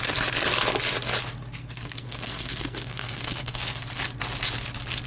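Clear plastic comic-book bag crinkling and crackling as it is opened by hand. The crinkling is densest in the first second and a half, then thins to scattered crackles.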